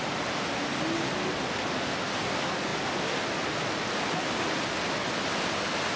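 Fast river water pouring through the openings of a needle-dam weir and churning into whitewater below it: a loud, steady rush.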